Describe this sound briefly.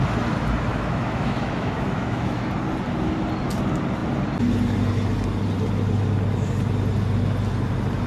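Road traffic on a city street: cars driving past.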